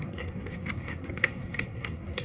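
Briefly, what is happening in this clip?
Domestic cat chewing wet fish cat food from a bowl.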